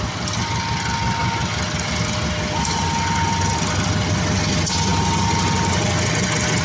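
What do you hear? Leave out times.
A KAI GE CC201 diesel-electric locomotive running as it hauls a passenger train slowly toward the listener, its engine hum growing steadily louder, with a few sharp clacks.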